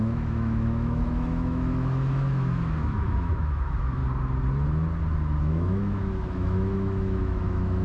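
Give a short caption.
Car engine revving hard again and again.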